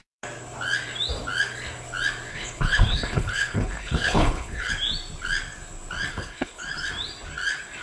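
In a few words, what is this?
bird chirp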